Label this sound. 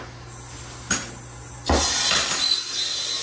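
torch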